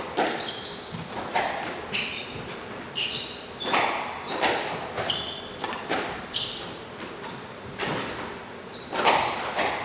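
A squash rally: the ball striking the racquets and the court walls in sharp hits about once a second, with sneakers squeaking on the wooden floor between the shots.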